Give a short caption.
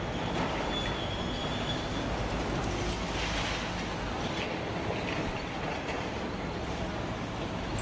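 Liebherr R 954 demolition excavator's diesel engine running steadily while its hydraulic crusher jaws break up reinforced concrete, with repeated crunches and cracks.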